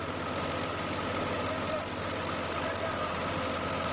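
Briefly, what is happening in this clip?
Two diesel tractor engines, a Mahindra and a Mahindra Trakstar, running hard as the tractors pull against each other in a tug-of-war, a loud steady drone.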